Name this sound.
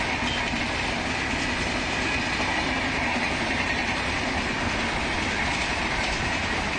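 train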